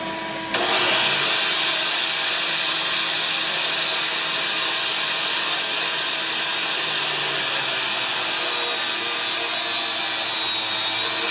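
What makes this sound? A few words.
angle grinder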